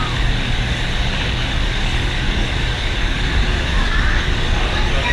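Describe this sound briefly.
Steady outdoor background noise with a low rumble and faint scattered voices.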